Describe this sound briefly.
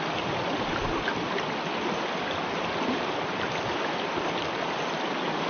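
Shallow mountain creek rushing steadily over a rocky riffle.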